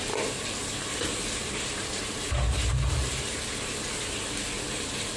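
Meat, sliced onions and spices sizzling gently in hot oil in a pressure-cooker pot, with a couple of light clicks of a wooden spoon against a glass bowl at the start and a dull low thump about two and a half seconds in.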